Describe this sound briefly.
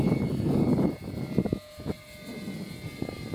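Radio-controlled scale CV-22 Osprey tiltrotor model on a Rotormast rotor system, flying overhead: a steady high whine from its rotors, rising and falling slowly in pitch as it passes.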